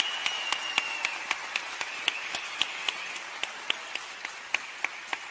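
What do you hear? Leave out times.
Audience applauding in a large hall.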